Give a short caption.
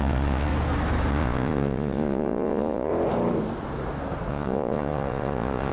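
Sports-car engines revving and accelerating past, their pitch climbing and falling over several passes.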